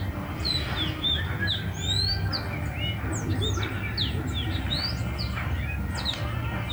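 Many small birds chirping and twittering in quick, short calls, over a low steady rumble.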